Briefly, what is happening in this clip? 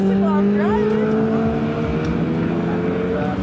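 Race car engines lapping a circuit, their note rising and falling over and over as the cars accelerate, shift and brake.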